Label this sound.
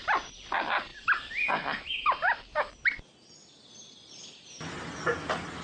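monkey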